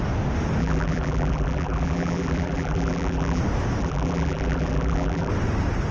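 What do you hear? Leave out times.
Loud, steady rush of air over the jumper's camera microphone in fast flight during a BASE jump.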